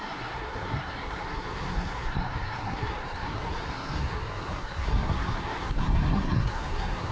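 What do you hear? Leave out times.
Fire-rescue truck's diesel engine running on the station apron, swelling louder a few times as it is revved. A falling whine sounds early on, and a steady whine continues over the engine.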